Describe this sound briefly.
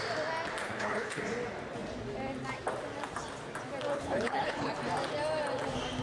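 Table tennis balls clicking off bats and tables, in short irregular runs of quick clicks, over the chatter of voices in a busy hall.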